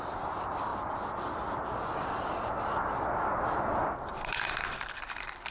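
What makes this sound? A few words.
cloth rubbing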